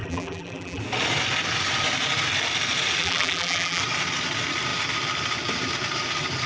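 Electric countertop blender switched on about half a second in, its motor running steadily at high speed with a thin whine over the whirring as it blends a mint, lemon and sugar-syrup drink.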